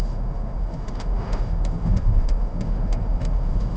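In-cabin road noise of a BMW X7 cruising at expressway speed: a steady low tyre and road rumble from its 24-inch wheels, swelling slightly about halfway through, with a few faint scattered clicks.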